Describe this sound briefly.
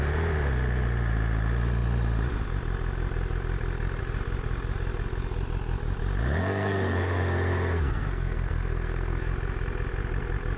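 BMW S1000RR inline-four engine running steadily at low speed.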